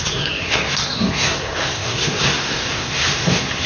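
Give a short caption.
Hands kneading a greasy wheat-starch dough worked with pork lard on a countertop: irregular sticky squishes and rubbing, with sharp smacks.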